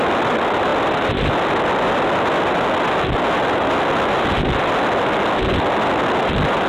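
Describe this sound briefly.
Loud steady hiss on the audio of an FPV plane's onboard video link, with no motor tone while it glides with the throttle off.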